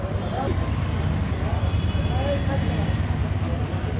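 Steady low rumble of road traffic, with indistinct voices of people talking in the background.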